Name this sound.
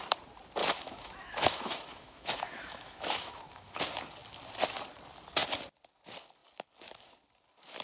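footsteps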